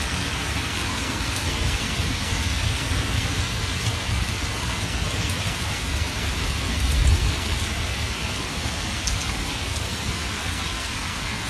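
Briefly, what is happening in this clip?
Steady rain falling in a nighttime thunderstorm.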